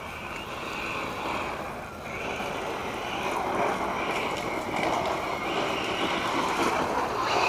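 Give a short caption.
1/8-scale electric RC car with a Castle Sidewinder 8th-scale ESC and 2200 kV brushless motor running on gravel.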